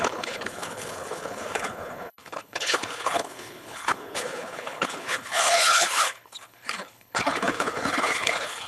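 Skateboard on concrete: wheels rolling, then sharp clacks of the tail popping and the board landing and slapping the ground during flip tricks. The sound breaks off abruptly about two seconds in and again about seven seconds in.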